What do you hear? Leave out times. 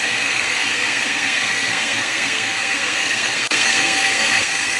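Victor metal lathe running and cutting a recess into the face of a machine foot with a carbide insert tool: a steady cutting noise over the machine's running sound, with a faint steady whine.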